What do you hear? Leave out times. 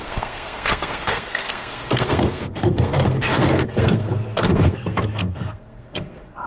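Felt-tip marker scratching and rubbing across paper in quick, uneven strokes as an area is coloured in.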